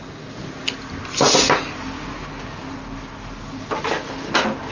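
Handling noises of a clear acrylic stamp block and cardstock on a cutting mat: a short scraping rustle about one and a half seconds in, and a few light clicks near the end as the block is set down.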